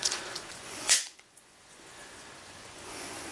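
A scissor-type PEX cutter biting through a still-frozen length of PEX-B pipe: a couple of faint clicks as the jaws close, then one sharp, loud snap about a second in as the blade shears through.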